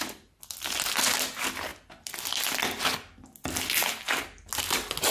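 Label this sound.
slime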